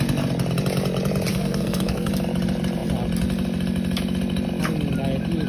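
Chainsaw engine running steadily at one even pitch, with a few sharp clicks over it.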